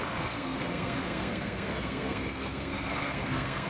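Concrete mixer truck's diesel engine running steadily as the truck drives slowly by, a low engine drone under a broad rushing road noise.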